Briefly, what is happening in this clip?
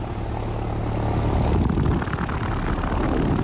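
Outdoor heat pump units running: a steady compressor hum with low tones under the whoosh of the condenser fan.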